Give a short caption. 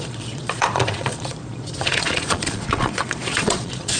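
Plastic air filter housing and rubber intake tube being handled and pushed into place on the engine: scattered light knocks, taps and rustles at an uneven pace, a few of them sharper, over a low steady hum.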